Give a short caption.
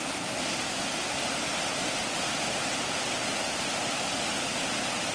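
Creek water pouring over a small dam's spillway into a foaming plunge pool: a steady, unbroken rush of falling water.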